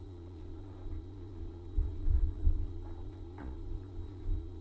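Steady electrical hum, with a few low thuds and knocks about one and a half to two and a half seconds in and a faint click a little later.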